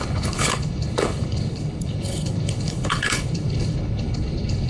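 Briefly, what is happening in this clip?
Cardboard packaging and a plastic charger being handled during an unboxing: light rustles and scrapes with a few sharp clicks and taps.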